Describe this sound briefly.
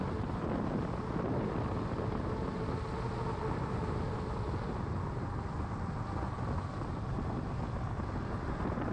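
Wind rumbling on the microphone with steady rolling noise from fat-bike tyres on an asphalt path, a faint even hum running through it.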